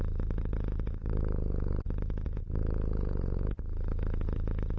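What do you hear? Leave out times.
A domestic cat purring loudly.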